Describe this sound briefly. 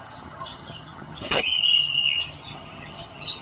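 Small birds chirping and calling.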